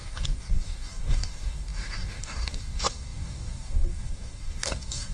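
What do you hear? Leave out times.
Knife cutting through a whole raw chicken on a wooden board, with irregular crunching and cracking as the blade splits the carcass through bone and cartilage.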